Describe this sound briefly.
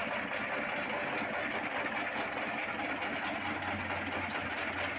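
S1115 single-cylinder diesel engine running steadily, belt-driving a grain mill. Engine and mill together make a loud, fast, even mechanical clatter.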